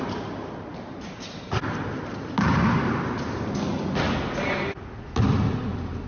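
A basketball bouncing and thudding on a hard court: a few separate hits, the loudest nearly two and a half seconds in and another about five seconds in, each dying away with a short echo.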